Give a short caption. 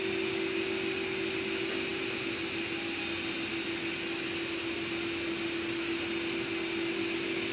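Several Samsung POWERbot R9350 robot vacuums running together on carpet: a steady whir of suction fans with a low hum that dips slightly in pitch a couple of times.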